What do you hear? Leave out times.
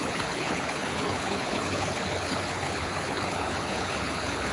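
Shallow creek water running steadily over stones and riffles: a continuous, even rush.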